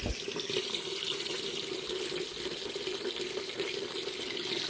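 Water running steadily out of a garden hose from a well system's boiler drain as the pressure tank is drained down with the pump switched off.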